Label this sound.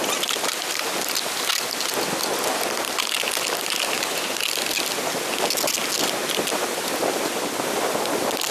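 plastic bottle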